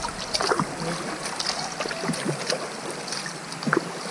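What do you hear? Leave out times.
Water splashing and sloshing around a small outrigger canoe under way, with irregular knocks against the hull and wind rumbling on the microphone.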